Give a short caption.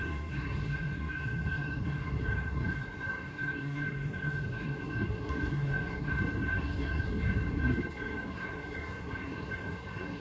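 Double-stack container freight train passing over a grade crossing, its wheels rumbling and clacking, while the crossing signal's bell rings steadily.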